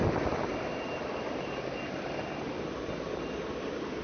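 Steady rolling rumble of electric skateboard wheels on asphalt, slightly louder in the first half second, with a faint thin high tone that comes and goes.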